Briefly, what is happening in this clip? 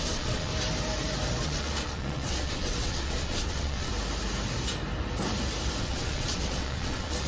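Automatic spray-painting machine's air spray guns hissing as they coat Christmas baubles with paint, over a steady mechanical running noise. The high hiss cuts out briefly several times, with a few light clicks.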